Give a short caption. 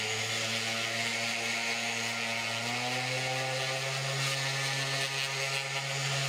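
DeWalt random orbit sander sanding an oil-paint base coat through a mesh sanding screen.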